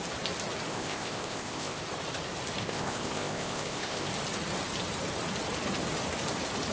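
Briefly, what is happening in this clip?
Heavy rain falling steadily on a hard surface: a dense, even hiss of drops, with a few single louder drop hits standing out now and then.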